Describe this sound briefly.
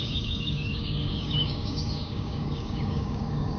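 Ambient background soundscape.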